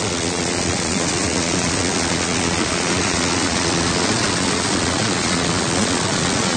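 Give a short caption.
A small waterfall pouring over rocks into a stream: a steady, even rush of water.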